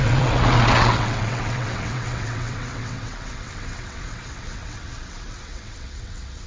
Baolin Rd., Linkou Dist., New Taipei City - Cicadas sound
Inside the temple, Bird calls, Cicadas cry, Traffic Sound
Sony PCM D50+soundmam okm